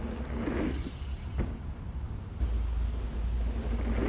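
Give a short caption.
A hardtail mountain bike's tyres rolling over packed-dirt jumps, in four brief swells as the rider passes, over a steady low rumble of wind on the microphone.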